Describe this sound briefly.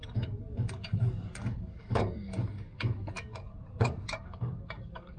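Steel spanners clicking and clinking against the bolt and nut of a pump pipe flange as they are worked round, in short, irregular metallic ticks over a low hum.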